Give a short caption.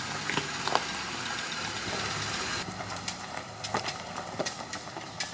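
A 2006 Ford Explorer creeping past over a rocky dirt trail: its engine runs low and steady while the tyres crunch and click over loose stones.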